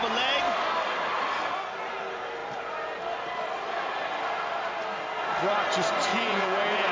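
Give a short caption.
Arena crowd cheering and shouting at a heavyweight MMA fight.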